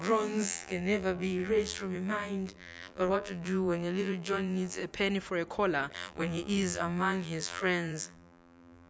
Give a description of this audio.
Linda Gabriel, “Sins of our Mothers…”, for these recordings, we decided to move to the large backyard office at Book Cafe. Evenings performances picked up by then and Isobel's small accountant office a little too rich of ambience .... some were broadcast in Petronella’s “Soul Tuesday” Joy FM Lusaka on 5 Dec 2012: